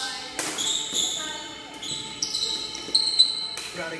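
Badminton rally: sharp racket hits on the shuttlecock and sneakers squeaking on the court floor, the squeaks from about halfway through to near the end.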